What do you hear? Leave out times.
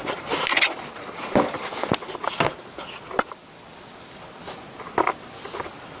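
A cat biting and licking at a thin wire right at the microphone.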